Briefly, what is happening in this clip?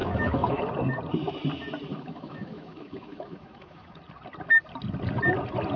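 Underwater sound of a scuba diver's exhaled breath bubbling out of a regulator.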